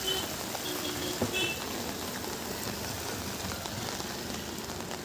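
Steady rain falling on a wet street, with vehicles passing close by through the water on the road.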